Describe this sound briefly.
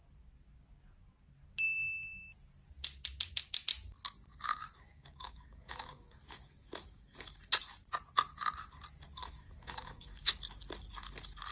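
Close-up eating sounds: biting, chewing and crunching as a frosted doughnut and sweets are eaten.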